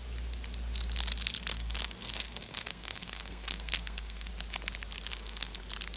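Crinkly plastic foil blind bag being crumpled and picked at by fingers as they try to tear it open: a dense run of crackles over a low steady rumble.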